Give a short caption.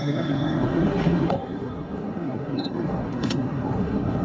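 Steady low rumble of a KiHa 110 diesel railcar heard inside the passenger cabin.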